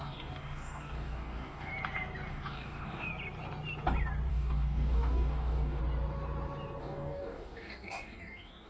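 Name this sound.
SUV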